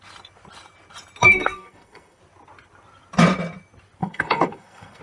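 Small metal parts of a dismantled lamp fitting clinking and knocking against a steel block and workbench: several separate sharp clinks, a couple with a short metallic ring, coming closer together near the end.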